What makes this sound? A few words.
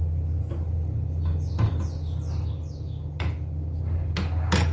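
handling clatter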